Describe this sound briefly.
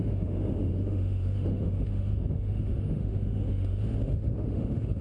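Large adventure-touring motorcycle's engine running steadily while riding over dirt tracks, with wind rushing over the microphone.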